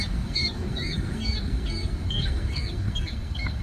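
A faint bird calling in a quick series of short, rising-then-falling chirps, about three a second, over a soft low background hiss.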